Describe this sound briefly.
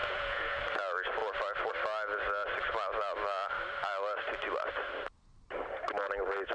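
Air-traffic-control radio speech through a scanner, narrow and tinny.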